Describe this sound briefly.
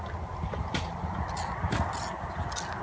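A horse's hooves striking the sand footing of an outdoor arena.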